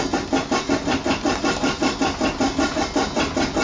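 A rubber novelty eraser shaped like an In-N-Out burger, rubbed hard back and forth over pencil lines on paper: a steady run of quick scrubbing strokes, about five a second.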